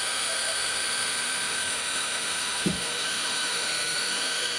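Cordless impact driver spinning a 6 mm spear-point multi-material drill bit through an acrylic sheet: a steady motor whine at constant speed that cuts off just before the end. A brief low knock comes about three seconds in.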